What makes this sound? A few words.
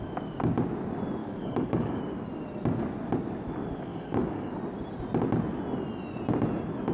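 fireworks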